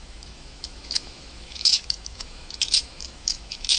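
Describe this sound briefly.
50p coins clinking against each other as a stack is thumbed through in the hands, in scattered sharp metallic clicks.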